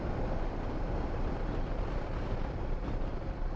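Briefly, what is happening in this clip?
Wind rushing over a helmet microphone on a Honda Transalp motorcycle at road speed, with the engine running steadily beneath it.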